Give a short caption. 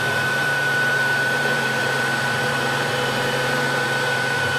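CNC router carving a wooden relief panel: the spindle runs with a steady machine whine and noise.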